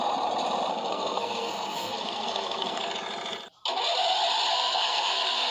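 2006 Huskee lawn tractor engine starting up and running with a fast, even pulse. A little over three seconds in, the sound cuts out abruptly for a moment, then comes back as a steadier engine run.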